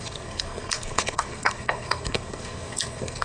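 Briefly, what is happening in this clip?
Close-miked chewing: a run of small, irregular mouth clicks and smacks as food is eaten.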